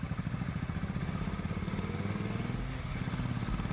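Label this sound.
motorcycle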